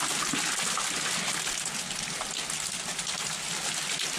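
Light rain beginning to fall: scattered raindrops ticking over a faint, steady hiss, the first drops of an approaching desert thunderstorm.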